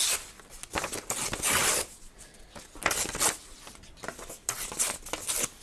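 Book-page paper being torn by hand into small pieces: a series of short rips of varying length, the longest and loudest about two seconds in.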